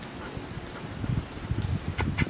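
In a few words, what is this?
rain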